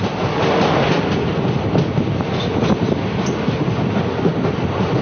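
Passenger train running at speed, heard from an open coach doorway: a steady, loud rumble of wheels on rails.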